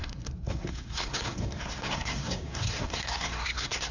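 Packing paper rustling and bubble wrap crinkling as a parcel is unpacked by hand, a run of irregular crackles.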